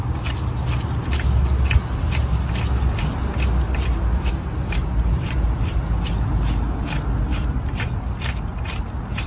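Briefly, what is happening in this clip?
Ratchet wrench and socket extension loosening a stubborn spark plug in a Honda Insight engine.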